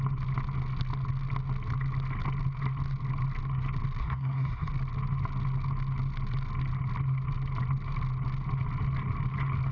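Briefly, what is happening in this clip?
Mountain bike riding along a gravel singletrack: the tyres rumble on the loose surface and wind buffets the microphone, making a loud, steady rushing rumble with no breaks.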